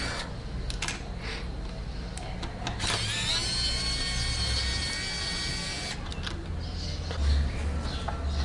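Small motor of a cordless electric precision screwdriver whirring in spells as it backs screws out of a model car's chassis, with a few sharp clicks of small parts being handled, the loudest near the end.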